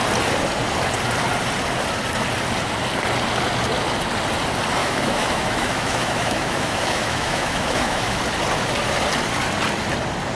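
Steady rush and splash of water pouring from a docked cargo ship's hull outlets into the partly frozen harbour, with a faint low steady hum underneath.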